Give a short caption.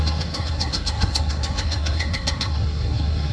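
John Deere CH570 sugarcane harvester cutting cane, its engine giving a steady, loud drone. Over it.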